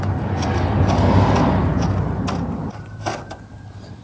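A drill bit turned by hand in a small hole in a plastic battery door, enlarging the hole with a soft scraping that swells and fades over about three seconds, then stops. A faint click follows.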